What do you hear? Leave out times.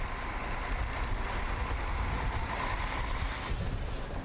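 Road traffic noise from a queue of cars and lorries with engines running, a heavy, uneven rumble throughout.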